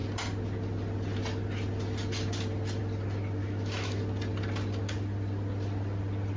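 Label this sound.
baking paper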